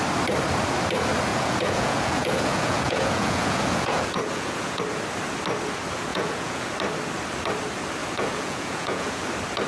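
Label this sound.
wood striking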